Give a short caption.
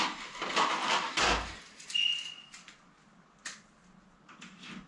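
Power drill boring into the wall for pipe clips.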